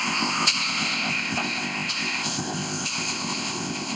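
1943 Atlas Imperial marine diesel engine running just after being started, a dense, steady clatter with a few sharper knocks.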